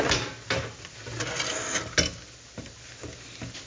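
Aluminum frame pieces and a plastic plate being shifted about on a wooden workbench: light knocks, clicks and scrapes, the clearest right at the start and about two seconds in.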